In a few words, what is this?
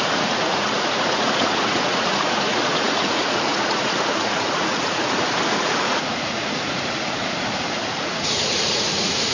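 stream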